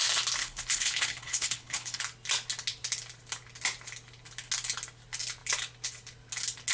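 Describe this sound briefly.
Foil wrapper of a Pokémon trading card booster pack being torn open and crinkled by hand.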